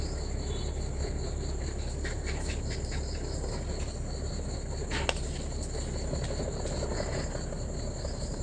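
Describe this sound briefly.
Night insects, crickets, chirping steadily in two high-pitched layers, one a rapid pulsing trill, over a low steady hum.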